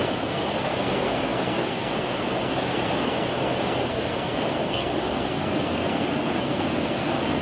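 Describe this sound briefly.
Swollen, muddy floodwater of a river in spate rushing and pouring over a weir, a loud, steady rushing noise.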